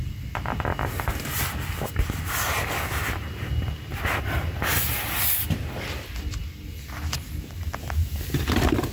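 Hands rubbing and handling inflatable vinyl pool toys and a cardboard box: irregular soft rustling and brushing, with a few sharper knocks near the end.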